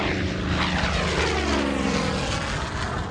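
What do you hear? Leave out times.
A WW2 piston-engined fighter making a low pass overhead. The engine and propeller sound swells as it approaches.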